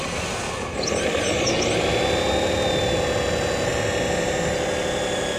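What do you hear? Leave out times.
Hydraulic pump of a radio-controlled CAT model excavator running under load as the boom and bucket move: a steady mechanical whine whose pitch drifts as the hydraulics work.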